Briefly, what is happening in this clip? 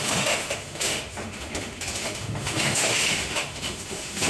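Steel plate armour clanking and clattering as two armoured fighters spar and grapple.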